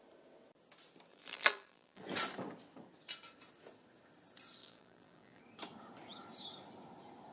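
A sliding balcony door unlatched and slid open in a few sharp clacks and scrapes, the loudest about two seconds in. Then a steady outdoor hush with birds chirping.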